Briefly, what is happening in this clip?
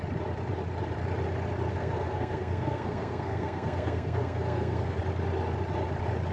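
David Brown 880 tractor's diesel engine running steadily as the tractor is driven, being warmed up after a service.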